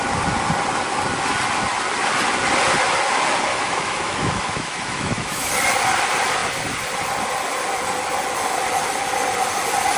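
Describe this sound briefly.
Large horizontal band sawmill running steadily, its band blade cutting lengthwise through a huge log, with a faint steady tone through the noise.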